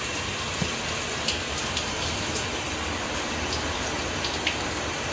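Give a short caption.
Shower spray running steadily, an even hiss of falling water with scattered small drips and splashes.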